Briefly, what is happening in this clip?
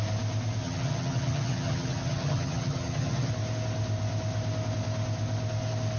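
Engine of a wooden Chris-Craft inboard boat running steadily at cruising speed, a constant low hum with a thin steady whine above it, over the hiss of water churning in the wake.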